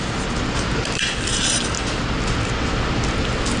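Knife and fork cutting through a stuffed bell pepper on a ceramic plate: faint soft cutting sounds, with one sharp click of metal cutlery against the plate about a second in.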